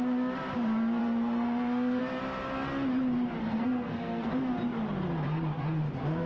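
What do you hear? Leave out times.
Race car engine heard from inside the cockpit, held at high revs, with the revs dropping briefly a few times and climbing again as the car accelerates out of each slow section.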